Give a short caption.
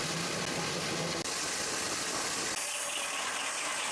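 HMC 500 electric core drill running under load, its 500 mm diamond bit cutting through concrete with a steady mechanical noise.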